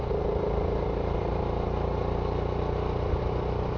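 BSA Gold Star 650's 650 cc single-cylinder engine running steadily as the motorcycle cruises, with road noise.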